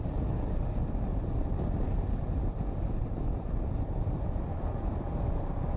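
Wind rushing over the microphone with the KTM 390 Adventure's single-cylinder engine running steadily at highway speed, about 90 km/h, riding into a road tunnel near the end.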